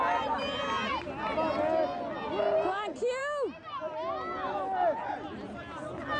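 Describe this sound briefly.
Several spectators' voices overlapping as they shout to runners passing on the track.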